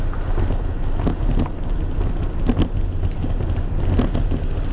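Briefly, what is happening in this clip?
Steady street traffic with wind buffeting the microphone, a continuous low rumble throughout.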